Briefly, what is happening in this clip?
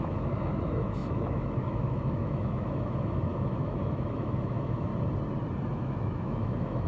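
Steady engine and road noise inside a moving car's cabin.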